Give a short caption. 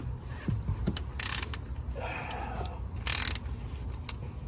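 Oil filter wrench and gloved hand working the oil filter loose.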